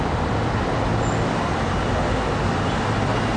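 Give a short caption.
Steady city street traffic noise: motor vehicles running and passing.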